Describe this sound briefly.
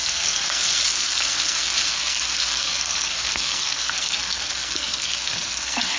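Spring-roll-wrapped banana rolls deep-frying in hot oil in a wok.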